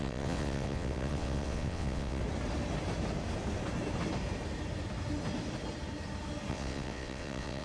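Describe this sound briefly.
Freight train cars rolling past close by, a steady rumble with wheels clacking over rail joints and faint high-pitched wheel squeal at times.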